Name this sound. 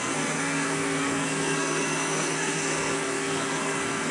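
machining center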